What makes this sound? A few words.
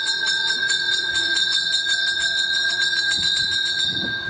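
temple bell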